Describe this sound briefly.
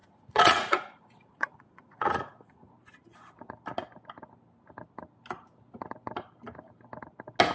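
Irregular metallic clinks and knocks of a Vsett 11+ electric scooter's rear hub-motor wheel, axle, washers and fender being handled and fitted into the swingarm, with a few louder knocks spread through.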